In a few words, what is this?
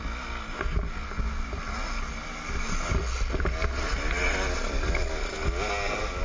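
dirt bike engine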